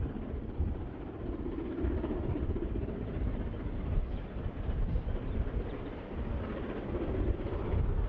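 Strong wind buffeting the microphone over the exhaust of New Zealand Railways Ka class 4-8-4 steam locomotive Ka942 working at speed as it approaches.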